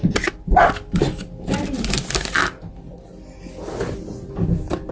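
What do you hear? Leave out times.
Hands handling trading cards and foil booster packs.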